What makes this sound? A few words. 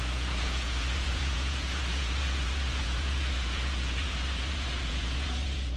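dump truck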